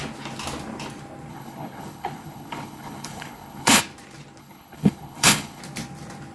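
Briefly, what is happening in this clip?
Plastic clicks and snaps of an HP Pavilion 15 laptop keyboard being pried loose from its retaining clips and handled.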